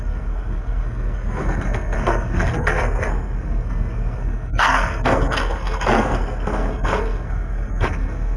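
Scrap being thrown out of a pickup bed onto a scrap pile: several clattering bangs and thumps of metal and plastic pieces landing, the loudest about four and a half seconds in, over a steady low rumble.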